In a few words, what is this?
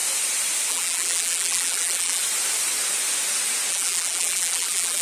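waterfall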